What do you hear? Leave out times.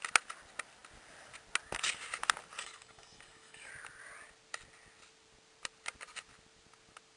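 Irregular clicks, scrapes and rustles of handling noise as the camera is moved against bedding and fur, with a faint steady hum underneath.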